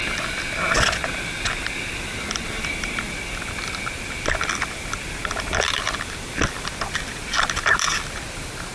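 Irregular sharp clicks and knocks heard underwater through a camera rigged with a bucktail jig as the rig bumps over a mussel bed and a summer flounder strikes it, with the clicks coming closest together about five and a half and seven and a half seconds in.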